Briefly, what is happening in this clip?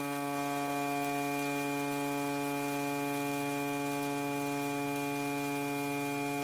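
Loudspeaker driving a metal Chladni plate with a steady 142 Hz sine tone, the plate buzzing with many overtones over a hiss of grains jittering on its surface.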